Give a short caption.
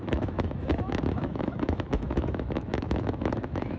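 Aerial firework shells bursting in a dense, rapid barrage, the bangs and crackles following one another so closely that they run together without a pause.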